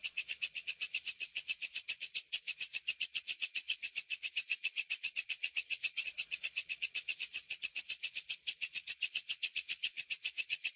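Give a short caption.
Walang kecek, a katydid (bush cricket), stridulating: a fast, even train of sharp, high-pitched chirps.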